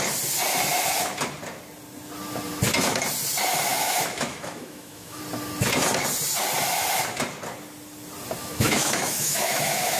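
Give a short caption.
Automatic tube filling and sealing machine running in a steady cycle.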